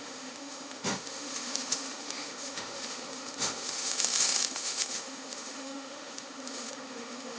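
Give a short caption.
Swarm of honeybees buzzing around an opened wild honeycomb in a rock crevice, a steady hum.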